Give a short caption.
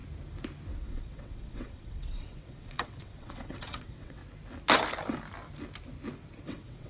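Close-miked chewing of a crumbly cookie: a steady run of small soft crunches and mouth sounds.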